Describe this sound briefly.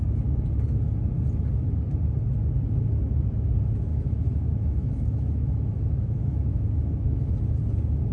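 Steady, low-pitched cabin noise of a Bombardier CRJ-700 climbing just after takeoff: its rear-mounted turbofan engines at climb power together with airflow over the fuselage, heard from inside the cabin.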